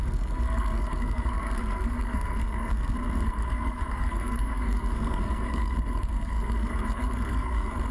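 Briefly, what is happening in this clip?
Loud, steady wind rush buffeting the microphone of a camera on a bicycle descending fast down a wet mountain road.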